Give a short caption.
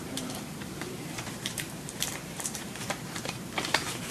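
Folded paper plane being handled and pressed.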